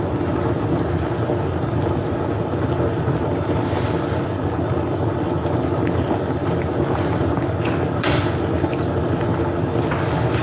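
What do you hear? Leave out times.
A pot of soup boiling on an electric hotplate, with a steady bubbling.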